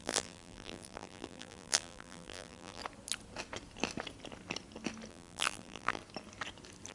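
Close-miked eating of a hot dog in a bun with lettuce: a bite near the start, then chewing with irregular crunches and sharp mouth clicks.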